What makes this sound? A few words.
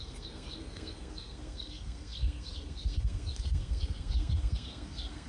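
chirping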